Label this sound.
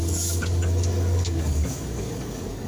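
car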